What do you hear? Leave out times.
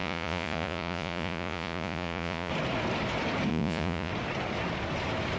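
River cobblestones pouring steadily down the funnelled hold of a barge being unloaded, a dense continuous rattle of rock on rock.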